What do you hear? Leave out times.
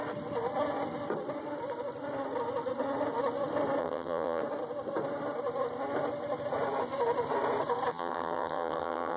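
Subaru Impreza's flat-four boxer engine running with a wavering, warbling whine on top, the new noise that the owner likens to a drowning puppy. It grows steadily louder.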